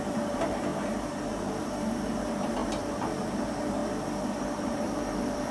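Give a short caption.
Steady machine whir with a constant hum, broken by a few faint clicks and taps.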